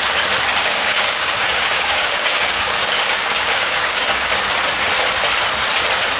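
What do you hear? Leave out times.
Steady rain falling as an even hiss, with low rumbles that swell and fade several times.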